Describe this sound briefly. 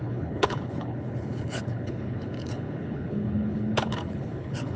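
Scattered clicks and taps of metal saw parts being handled while an old electric saw is taken apart.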